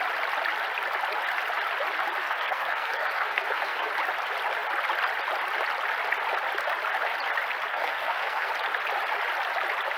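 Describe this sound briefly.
Shallow stream running steadily over a stony bed, an even burble of flowing water.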